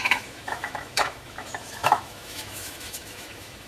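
Light clicks and rattles of a plastic container and plastic spoon being handled while corn flour is scooped out: a quick cluster at the start, a few more within the first second, and another about two seconds in.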